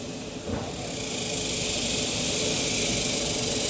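Steady outdoor background hiss that grows gradually louder, with a faint tick about a second in.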